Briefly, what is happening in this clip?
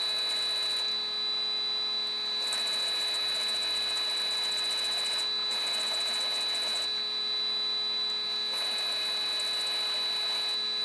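Milling machine spindle running with a steady hum and high whine as a twist drill bores through a grade 8 bolt.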